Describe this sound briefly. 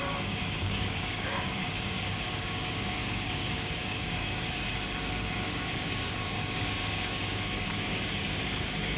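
Model B class diesel locomotive hauling a goods train along the track: a steady mechanical running sound.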